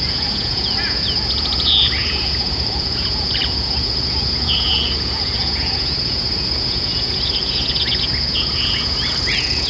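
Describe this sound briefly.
Steady high-pitched drone of insects, with short bird chirps scattered throughout.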